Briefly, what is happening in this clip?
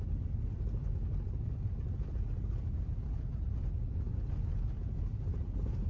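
Steady low rumble of a car driving on a rough, unpaved construction road, heard from inside the cabin: tyre and road noise over the engine.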